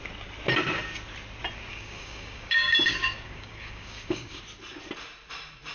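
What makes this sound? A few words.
hammer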